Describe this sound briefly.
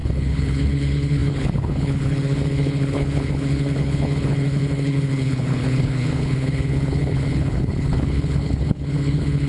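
Motor of a radio-controlled FPV model running continuously as it moves across the field, heard from the onboard camera: a steady hum that shifts slightly in pitch now and then.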